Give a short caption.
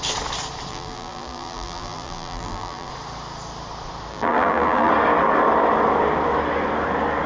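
Road traffic from the street below.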